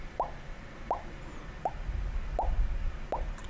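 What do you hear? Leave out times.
Wet mouth sounds close to the microphone.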